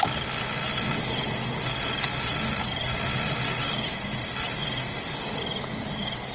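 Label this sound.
outdoor ambience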